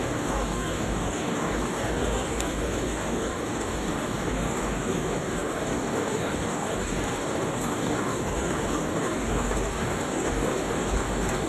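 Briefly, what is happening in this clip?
Steady rain falling and pattering on surfaces, an unbroken hiss, with a low rumble swelling now and then.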